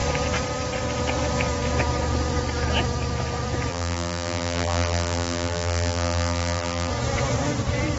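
Honeybees buzzing in flight around the flowers: a faint, steady hum of their wings.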